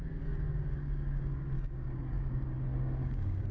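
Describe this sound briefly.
Mazda RX-7 (FC3S) 13B twin-rotor rotary engine heard from inside the cabin on track, its pitch climbing under acceleration and falling off between.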